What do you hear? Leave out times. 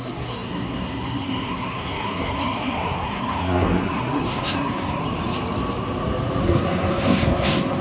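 Sydney Trains Waratah electric train pulling away from the platform: its traction motors give a whine of several tones that climbs slowly in pitch as it speeds up, over a steady rumble, with a run of wheel clicks over rail joints.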